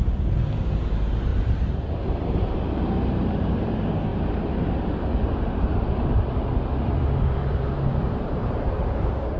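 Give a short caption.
Slow car traffic heard from close behind on a bicycle.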